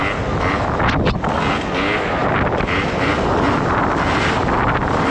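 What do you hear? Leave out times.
Gilera Runner 180 scooter's two-stroke engine running while riding, with heavy wind noise on the microphone.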